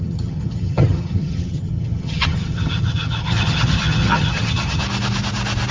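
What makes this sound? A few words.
scrubbing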